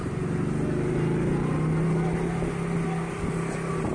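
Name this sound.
scooter engine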